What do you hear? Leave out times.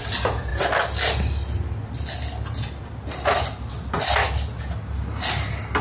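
Light metallic clinks and rattles of hand tools and small hardware being handled, a dozen or so sharp clicks at irregular intervals.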